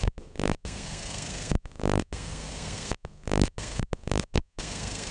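Analog video static: a steady hiss broken about every second and a half by a brief dropout to silence and a loud crackling burst.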